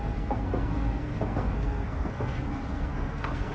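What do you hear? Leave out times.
Street traffic on a wet city road: a steady low rumble of vehicles.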